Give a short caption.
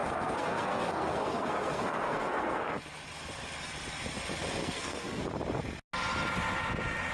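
Kubota 2710HSD compact tractor's four-cylinder diesel engine running as it drives over rough dirt.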